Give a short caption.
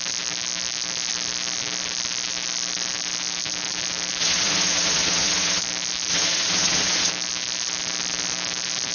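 Steady electrical hum with hiss over it: mains hum and static on the audio line, with no voice coming through.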